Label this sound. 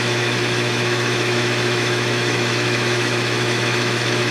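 lathe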